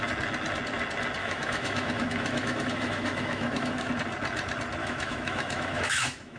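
Small electric motor driving a 3D-printed plastic turbocharger model through plastic gears, running steadily with a fast, even rattle. About five and a half seconds in there is a short, loud noisy burst, after which the sound drops off.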